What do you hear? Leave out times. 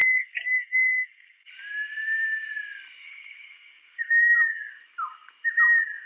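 Banded kingfisher calling.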